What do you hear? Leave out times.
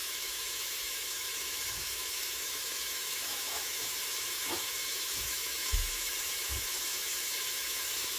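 Green beans frying in butter and bacon grease in a pot, a steady sizzle that grows slightly louder, with a few soft low thumps.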